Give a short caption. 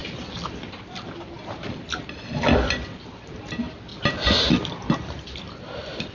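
Close-miked wet chewing and lip smacking of rice and fish curry eaten by hand, with fingers squishing and mixing rice on the plate between mouthfuls. The sounds are irregular short smacks and clicks.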